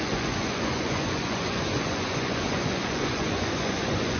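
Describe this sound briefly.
Small mountain waterfall cascading over rock ledges: a steady, even rush of falling water.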